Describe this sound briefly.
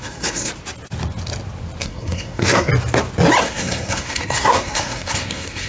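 Hands fitting a gaiter over a leather hiking boot: fabric rustling and rubbing.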